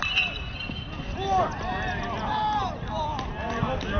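A metal baseball bat strikes the ball with a sharp ping that rings on for about a second. Voices then shout and call out across the field.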